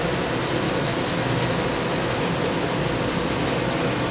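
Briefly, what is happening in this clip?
Prismacolor colored pencil in pink scratching softly on paper in quick repeated shading strokes, blending over an earlier layer of red.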